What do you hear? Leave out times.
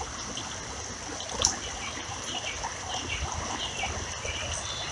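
Shallow creek water trickling and running over a riffle, faint, with a few small ticks and some faint short high chirps.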